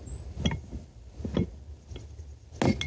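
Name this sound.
plastic parts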